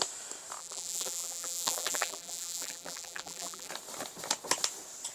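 Sand substrate pouring from a bag into a clear plastic tub, with many small crackles and crinkles from the bag as it is tipped and shaken.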